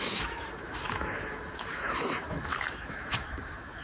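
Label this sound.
animal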